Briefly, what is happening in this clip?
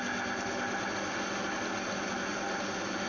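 A restored pillar drill (drill press) runs while a Forstner bit bores into a wooden board. Its motor holds a steady hum under the rasp of the cutting.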